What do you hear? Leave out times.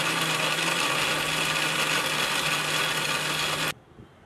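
Electric mixer grinder running at full speed with its steel jar, grinding chopped onion into a masala paste.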